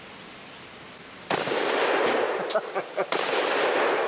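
Two blasts from a sawed-off 12-gauge side-by-side shotgun, a Baikal-made Remington Spartan SPR220, fired about two seconds apart, each with a long echoing tail. A few short clinks fall between the shots.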